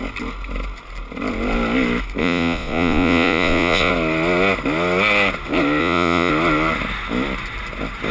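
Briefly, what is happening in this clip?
Dirt bike engine revving up and down as it is ridden hard, its pitch rising and falling again and again through throttle changes and gear shifts.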